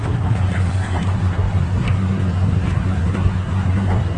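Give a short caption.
Steady low hum of a small boat motor, with water splashing and lapping against the hull in small ticks.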